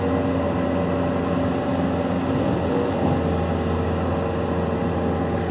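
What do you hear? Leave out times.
Bobcat T190 tracked skid steer's diesel engine running under load.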